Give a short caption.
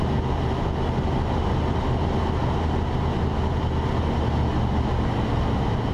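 Steady drone of a T-10M light aircraft's engine and propeller heard inside the cockpit, with airflow noise over the cabin.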